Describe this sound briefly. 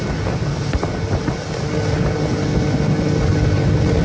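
Fishing boat under way at speed: its engine drones steadily with wind buffeting the microphone, and the hull knocks now and then against the waves.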